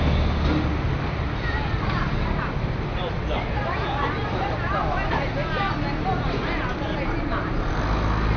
花蓮市國富里, Taiwan - Walking through the market
Walking through the market, Traffic Sound
Binaural recordings
Zoom H4n+ Soundman OKM II